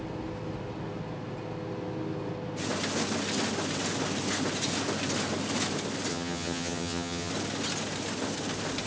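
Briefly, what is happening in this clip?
Combine harvester running: a steady engine hum as heard from inside the cab.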